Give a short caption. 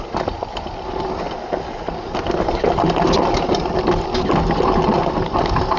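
Downhill mountain bike descending a dirt trail: the bike's chain and hub give rapid clicking and rattling over the bumps, with tyre noise on the dirt.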